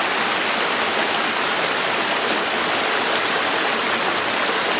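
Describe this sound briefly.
Mountain stream running over smooth rock slabs and through a small cascade between boulders: a steady, even rush of water.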